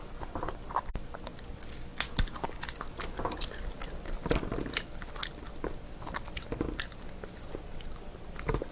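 Close-miked eating sounds of chewy spicy braised ox foot (beef trotter): irregular clicks and smacks of biting and chewing, with the meat being pulled apart by gloved hands.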